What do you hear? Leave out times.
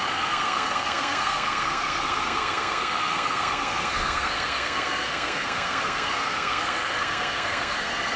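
Handheld electric heat gun running steadily, its fan blowing hot air to push wet epoxy resin across a poured painting. A constant, even rush of air.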